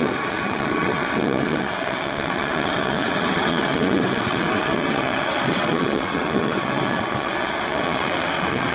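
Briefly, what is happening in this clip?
Diesel engines of a Kubota tractor hauling a loaded trailer and a Kubota DC-70 combine harvester running steadily together.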